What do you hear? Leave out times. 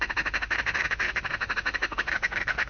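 Ducks quacking loudly and almost without pause, a fast, chattering run of calls broken only by a few short gaps.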